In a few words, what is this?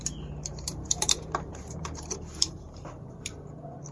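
rooster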